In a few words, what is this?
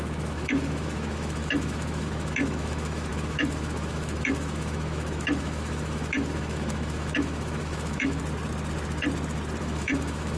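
clock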